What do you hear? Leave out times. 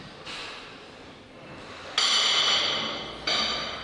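Gym room sound: low voices, knocks and clinks.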